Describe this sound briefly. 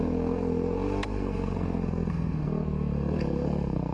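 Dirt bike engine ridden hard off-road, revving up and down all the time as the throttle is worked.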